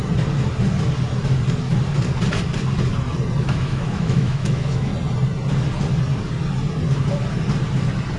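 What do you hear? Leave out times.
Steady low rumble, like a machine or motor running, with a few faint clicks.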